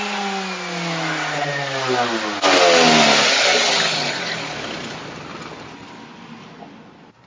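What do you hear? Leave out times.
Electric random orbital sander running at a steady hum.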